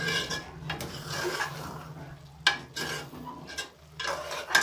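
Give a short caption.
A metal ladle stirs and scrapes thick chana dal and pumpkin frying in a metal pot, with a sizzle under the stirring.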